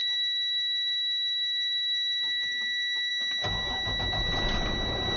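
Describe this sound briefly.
Freightliner M2 106 truck's diesel engine started from the cab.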